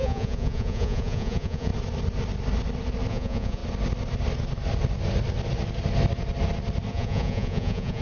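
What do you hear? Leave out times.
John Deere combine harvesting corn, heard from inside the cab: the engine and machinery running with a steady, unbroken drone.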